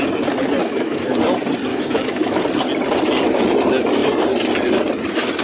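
A 4x4 jeep driving over a rough, rocky track: a steady clatter of quick, irregular rattles and knocks from the jolting body, mixed with road noise.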